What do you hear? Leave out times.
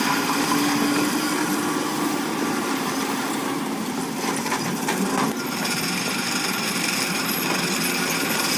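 Heavy diesel engines of dump trucks and a bulldozer running under load, their pitch rising and falling as they rev.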